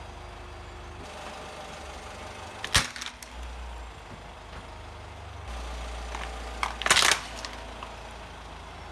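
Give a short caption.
Plastic toy vehicles cracking and snapping under a car tyre.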